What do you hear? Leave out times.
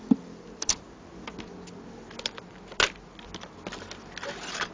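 Clicks, knocks and rustling from hands moving a sewing machine's power and foot-pedal cords around inside its carrying case, in bursts.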